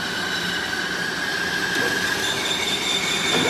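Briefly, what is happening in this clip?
Machine-shop noise from a line of lathes and metal-working machines machining hydrant parts: a steady hum with high, shifting squeals and whines.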